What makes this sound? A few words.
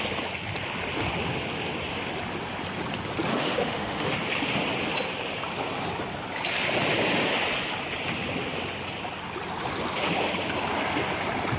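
river waves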